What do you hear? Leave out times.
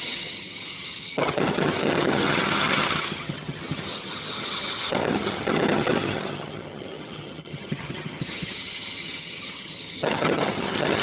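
Aerial fireworks going off in repeated volleys.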